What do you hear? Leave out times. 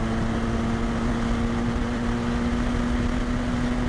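BMW R 1250 GS Adventure's boxer-twin engine pulling at highway speed over heavy wind rush, its note rising slowly in pitch.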